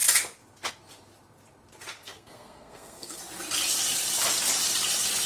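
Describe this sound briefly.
Kitchen tap running into a stainless-steel sink.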